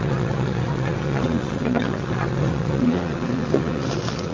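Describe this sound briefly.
JCB 3DX backhoe loader's diesel engine running steadily while the backhoe arm digs, with a tone that comes and goes as the hydraulics work.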